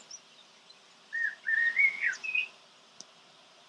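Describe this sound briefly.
A songbird singing outdoors.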